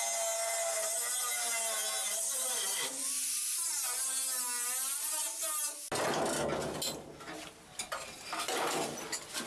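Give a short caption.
A cut-off wheel cuts through the rusted sheet-steel floor pan.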